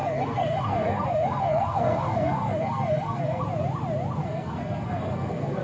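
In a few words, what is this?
siren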